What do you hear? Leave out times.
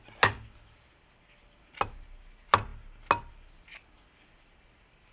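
A metal garlic press crushing a garlic clove over a ceramic bowl: about six sharp metallic clicks and knocks at uneven spacing.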